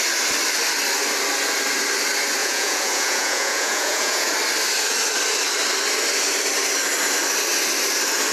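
Handheld blow dryer with a concentrator nozzle running steadily as a constant rush of air while hair is blown through with a comb. It is switched off at the very end.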